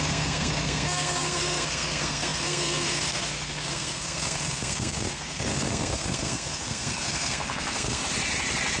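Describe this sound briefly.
A homemade bandsaw sawmill runs steadily, its blade ripping lengthwise through a rotten teak log.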